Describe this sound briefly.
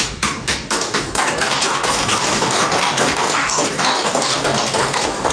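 A small group clapping by hand.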